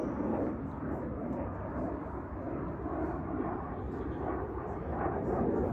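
F-16 fighter jet flying a display, heard from the ground as a steady jet rumble with most of its sound low down, swelling and easing slightly.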